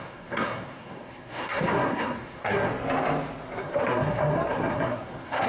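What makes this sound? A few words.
angle grinder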